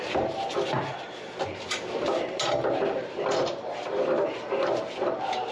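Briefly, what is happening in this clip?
Irregular clattering of hard objects being handled at a kitchen sink: a string of knocks and clinks.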